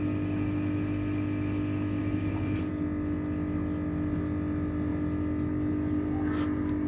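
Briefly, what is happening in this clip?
Steady machine hum with a constant low tone.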